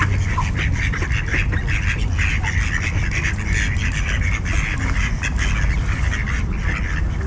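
Mallard ducks quacking, many short calls following one another without a break, over a steady low rumble.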